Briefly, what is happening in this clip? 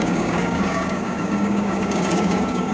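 Soap plodder running steadily under load: its motor and screw drive give a continuous mechanical whir as soap noodles are fed into the hopper and pressed out through the perforated plate.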